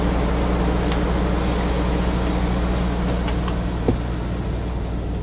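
Semi-truck's diesel engine idling steadily, heard from inside the cab, with a few light clicks.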